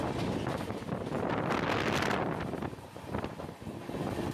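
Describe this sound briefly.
Express train running at speed, heard from its open doorway.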